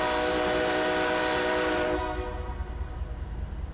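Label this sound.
freight train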